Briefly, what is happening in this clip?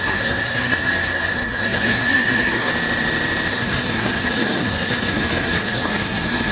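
Copeland three-phase semi-hermetic refrigeration compressors and their condenser fans running together under load: a steady mechanical hum with a high-pitched whine held over it, unchanging throughout.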